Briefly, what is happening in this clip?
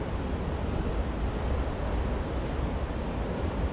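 A large cruise ship's aft wake churning and rushing in a steady hiss of foaming water. Under it runs a constant low rumble, with wind on the microphone.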